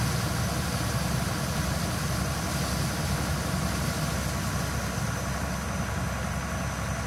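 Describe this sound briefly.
The engines of a John Deere 6620 combine and an International 666 tractor run steadily while the combine augers corn into a gravity wagon.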